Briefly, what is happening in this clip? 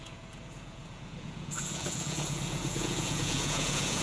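CC206 diesel-electric locomotive hauling stainless-steel passenger coaches approaches and runs through the station at speed.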